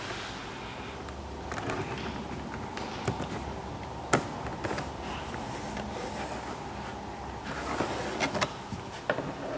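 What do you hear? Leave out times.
Light clicks, taps and rubbing as hands press and slide along a car door-panel trim strip to seat it, with a scattered handful of sharper knocks.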